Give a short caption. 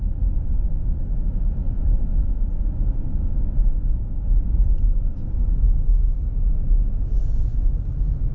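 Steady low rumble of road and engine noise inside the cab of a moving vehicle as it drives along a city street.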